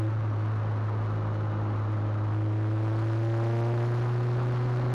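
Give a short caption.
Mitsubishi Lancer Evolution VIII's turbocharged 2.0-litre four-cylinder engine, heard from inside the cabin while lapping a circuit, with the revs rising and falling.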